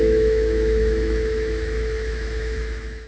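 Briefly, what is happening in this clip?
Acoustic guitar's final chord ringing out, a few sustained notes slowly fading.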